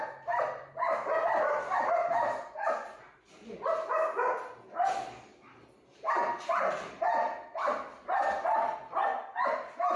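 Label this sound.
dog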